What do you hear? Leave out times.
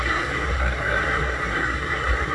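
Fiat 131's 2.0-litre 16-valve turbo engine running steadily under way as the car is driven around a track.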